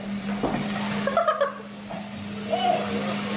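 Bathroom faucet running steadily into the sink, with short bits of voice about a second in and again near the end.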